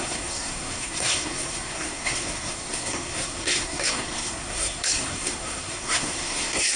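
Metal spatula scraping and knocking against a metal kadhai as khoya is stirred and pressed to melt it in ghee: irregular scrapes and clinks, several louder ones near the end.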